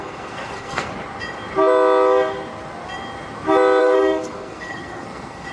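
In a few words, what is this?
locomotive horn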